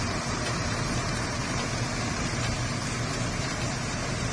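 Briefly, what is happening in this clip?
Punni Grain Cruiser combine harvester running steadily at working speed, its engine and threshing machinery making a loud, even drone while grain streams out of the unloading spout into a trolley.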